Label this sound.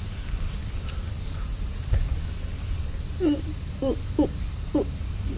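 cat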